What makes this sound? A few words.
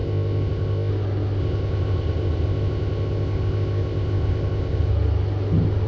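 cat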